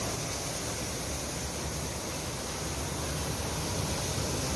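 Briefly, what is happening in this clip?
Tractor-driven maize sheller threshing under load: a steady, dense rush of the machine and shelled corn kernels pouring, over the steady hum of the Massey Ferguson 260's three-cylinder diesel engine driving it through the PTO shaft.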